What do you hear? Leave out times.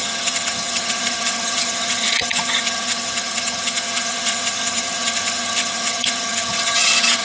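Steady electrical hum made of several held tones.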